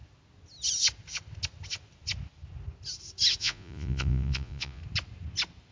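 Squirrel call sounded at the mouth: short, sharp, high squeaks about three or four a second, in runs that each open with a brief raspy burst, mimicking squirrel chatter to draw squirrels out.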